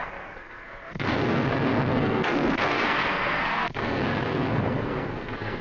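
Explosions: a heavy blast about a second in that carries on as a continuous deep rumble, with a second blast at about two and a half seconds.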